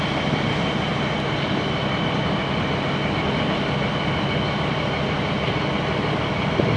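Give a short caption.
Boat engine running steadily under way, a continuous drone with wind buffeting the microphone.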